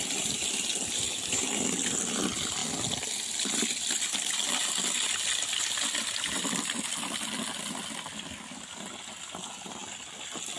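Water gushing steadily from a garden hose into a black plastic basin, filling it. It grows a little quieter over the last few seconds.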